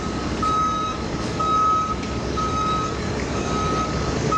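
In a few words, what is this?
backup alarm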